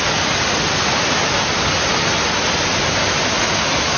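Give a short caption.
Waterfall in full flow, running high with water, its fall onto the rocks giving a steady, unbroken rush.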